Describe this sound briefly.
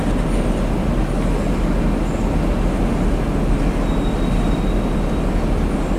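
Freight cars of a manifest train rolling past: a steady rumble of steel wheels on the rails.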